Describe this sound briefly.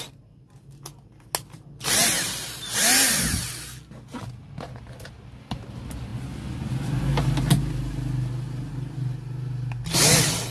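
Cordless drill with a socket on it, spinning out a car seat's tight 12 mm mounting bolts in several runs.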